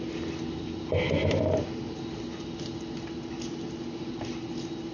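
Hands rolling a ball of stuffing mix between the palms: faint soft squishing and light ticks, over a steady low hum. About a second in, a short burst of voice.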